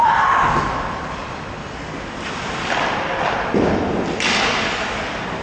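Ice hockey in an arena: several sudden thuds and knocks, the sharpest about a third of half a second in and another near the middle, echoing through the large rink over its steady background.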